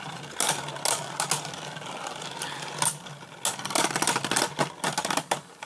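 Two Beyblade Burst spinning tops, Drain Fafnir and a hand-spun Beyblade, whirring on a plastic stadium floor and clacking against each other. The hits are sparse at first, then come in a rapid flurry from about three and a half seconds in as the tops collide and wobble.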